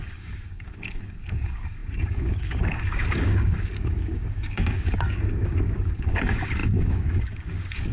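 Kayak paddle strokes dipping and splashing through the water, a swell of splashing every few seconds, with a steady wind rumble on the microphone and a few sharp knocks.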